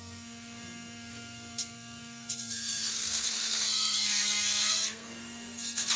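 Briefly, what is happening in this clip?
Small battery-powered DC motor with a propeller, switched on by joining its wires.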